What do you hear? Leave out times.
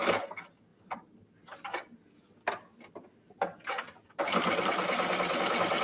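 Brother computerized sewing machine running a zigzag stitch through sweatshirt fleece in two steady runs.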